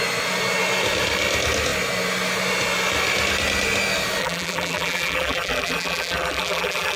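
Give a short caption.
Electric mixer running steadily at speed, beating the batter for a pumpkin loaf, with a steady whir and a faint high whine.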